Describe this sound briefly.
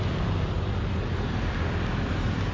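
Honda motorbike engine running steadily with road and tyre noise, heard from the rider's seat.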